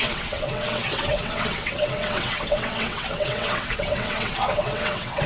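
Whirlpool top-load washing machine running with water: a steady watery rush with a faint regular pulse.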